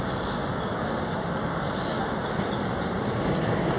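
City bus engine running as the bus approaches along the street, growing slightly louder towards the end, over a steady outdoor noise.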